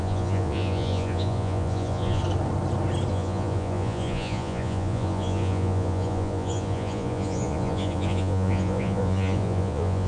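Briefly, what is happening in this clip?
Outdoor dawn ambience: scattered short bird chirps and calls, some with quick upward glides in pitch, over a steady low hum.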